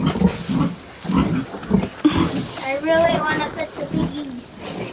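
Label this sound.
piglet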